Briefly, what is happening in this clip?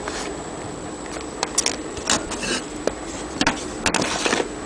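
Brass parts of a French mantle clock being handled: irregular metallic clicks, clinks and knocks.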